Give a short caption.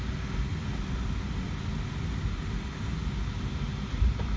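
Cabin noise of a Boeing 757-200 taxiing.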